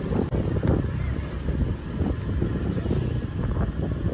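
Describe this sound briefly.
Steady road-traffic noise: a dense low rumble of vehicle engines, with a few scattered sharp ticks.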